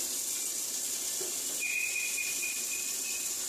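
Chopped onion and tomato frying gently in oil under a glass lid, a soft steady sizzling hiss. A thin high whistle sounds about two seconds in and lasts about a second and a half.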